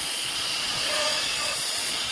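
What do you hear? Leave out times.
CNC router spindle running at high speed while a small carving bit cuts a scroll pattern into a wooden door panel: a steady high hiss with a whining tone that comes and goes as the bit cuts, and a few short sharp clicks.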